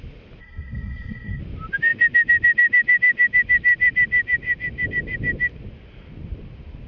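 A dog-training whistle blown as a rapid trill of short high pips, about nine a second, for nearly four seconds from about one and a half seconds in, the usual recall signal to a hunting dog. Wind buffets the microphone before and after.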